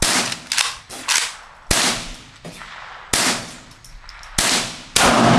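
Rifle shots under a range shelter roof from a Marlin Model 60 .22 semi-automatic and an AK-pattern rifle: seven sharp single shots, irregularly spaced half a second to a second and a half apart, the last, near the end, the loudest, with a long echo.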